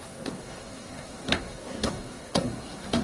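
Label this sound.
hand slap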